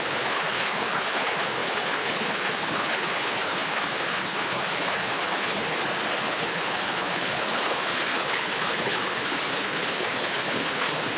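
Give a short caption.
Rushing water of a stream, a steady noise.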